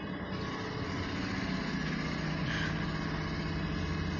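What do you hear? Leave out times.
Cabin noise of a Škoda 14Tr trolleybus on the move: a steady hum and rumble from the running gear and body.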